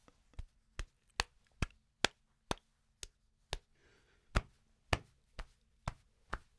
Sound effects > Human sounds and actions
Real hand slaps palm hit body arm touch Humdrum
Natural sound of an arm being touched.